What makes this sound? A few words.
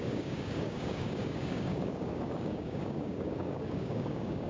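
ocean surf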